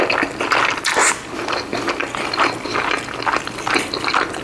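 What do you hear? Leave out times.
Eating sounds of creamy fettuccine Alfredo: a steady run of wet chewing, smacking and squelching mouth noises, with a fork and spoon working through the pasta.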